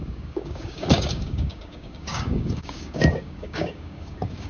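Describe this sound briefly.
Irregular rustling, scraping and knocking from boxed parts and their packaging being handled.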